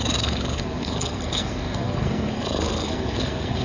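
Kitten purring steadily, close to the microphone.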